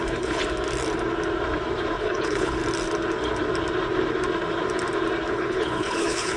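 A boat motor running with a steady hum, with a few light clicks and scrapes over it.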